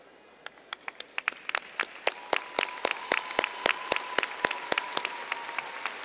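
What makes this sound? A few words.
applause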